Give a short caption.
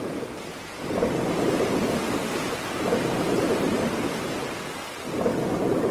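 Thunderstorm: rolling thunder over a steady hiss of rain, swelling in three long rumbles.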